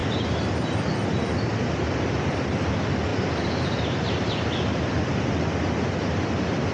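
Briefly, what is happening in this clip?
Steady rush of river water pouring over a low mill dam and through rocky rapids. A bird chirps in quick runs of notes above it a few times.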